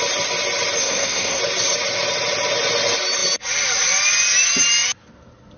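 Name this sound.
power tool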